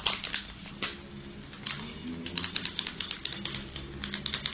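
Chia seeds shaken from a packet, landing on a ceramic plate as quick, irregular ticks, in two spells with a pause of about a second and a half between them.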